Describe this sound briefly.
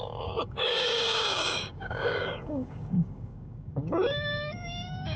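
A man crying.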